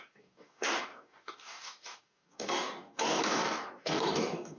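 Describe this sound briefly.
Sheet-metal sandblasting cabinet panels being handled and set down on a wooden workbench: a string of separate knocks, clanks and scrapes.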